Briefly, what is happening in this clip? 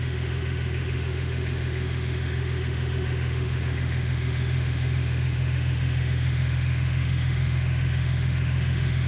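Lincoln Mark VII's engine starting.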